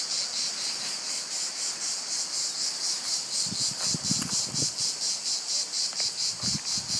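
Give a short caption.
A steady chorus of chirping insects, high-pitched and rapidly pulsing.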